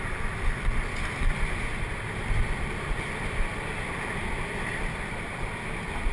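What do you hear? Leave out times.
Steady wind rush on the microphone with road rumble from a moving bicycle.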